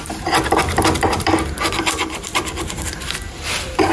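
Lifted, split strips of wood veneer scratching and clicking against each other and the tabletop as they are flexed and pressed down by hand while glue is worked under them. The clicks come irregularly, several a second.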